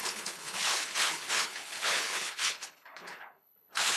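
Rustling of a plastic Cricut cutting mat being handled and flexed, in irregular waves with a short break about three and a half seconds in.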